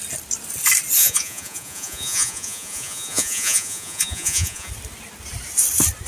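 Bees buzzing faintly, with scattered rustles and soft knocks from someone working in dry grass and soil.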